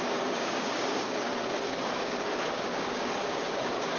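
Steady rain falling, a dense even hiss with no single drops standing out.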